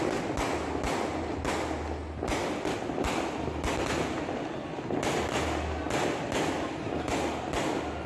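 Aerial fireworks bursting overhead: a steady string of sharp bangs at irregular spacing, about one to two a second, over a continuous crackle.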